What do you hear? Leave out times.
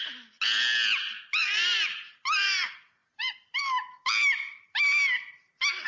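A monkey screaming in distress while a snake coils around its body.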